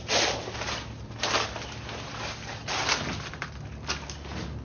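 Footsteps of a person walking, a handful of irregular scuffing steps over a gritty floor, under a faint low hum.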